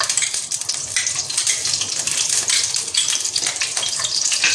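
Ghee sizzling as it melts in a hot frying pan, a steady crackling hiss.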